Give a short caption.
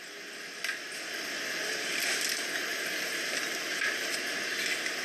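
Brewed coffee poured from a glass V60 server into a ceramic cup.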